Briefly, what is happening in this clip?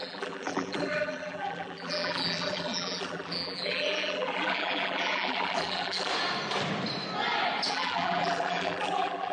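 Basketball dribbling and bouncing on a hardwood gym floor during play, mixed with players and spectators talking and calling out, echoing in a large gymnasium.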